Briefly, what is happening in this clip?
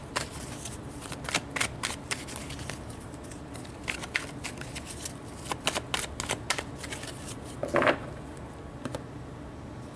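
A tarot deck being shuffled by hand: runs of quick card clicks, with short pauses now and then.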